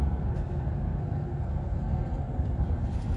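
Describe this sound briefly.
Scania Irizar Intercentury 10.32 bus under way, heard from inside the cabin.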